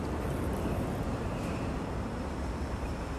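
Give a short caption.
Steady outdoor background noise: a low rumble under an even hiss, with no distinct events standing out.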